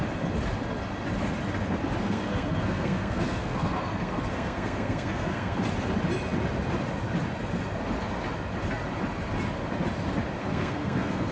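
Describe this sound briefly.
Freight train of tank cars rolling steadily past: a continuous rumble of steel wheels on rail with repeated clicking over the rail joints and a few brief, faint wheel squeals.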